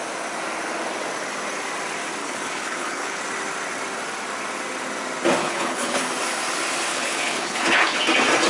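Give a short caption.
Compact front-loader tractor's engine running steadily.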